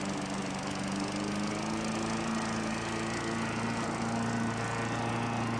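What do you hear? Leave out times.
Poulan Pro push mower's single-cylinder Briggs & Stratton engine running under load in tall, wet grass.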